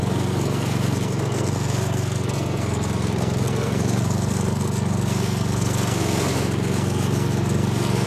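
Gravely garden tractor engine running steadily at working speed while the tractor pushes snow with its front plow blade.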